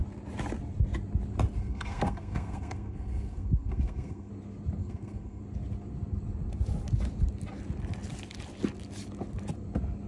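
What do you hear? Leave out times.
Cardboard packaging and paper wrapping being handled: box flaps sliding and scraping, paper rustling, and now and then a sharp tap or knock on the desk. A faint steady hum runs underneath.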